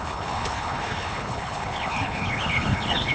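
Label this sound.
bird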